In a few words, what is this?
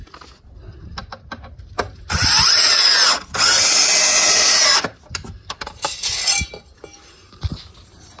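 cordless drill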